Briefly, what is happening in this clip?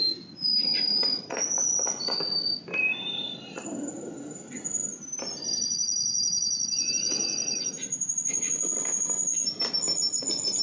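Domestic canary singing.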